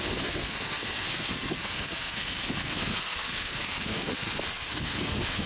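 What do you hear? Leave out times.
Fragram Cut 40 plasma cutter's torch firing and cutting metal plate.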